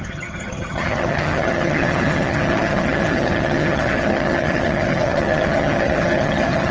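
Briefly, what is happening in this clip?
Brastemp Eggo mini washer draining its wash water: a steady pump hum with running water that slowly fades.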